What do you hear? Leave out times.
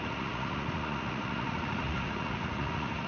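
Steady engine idling.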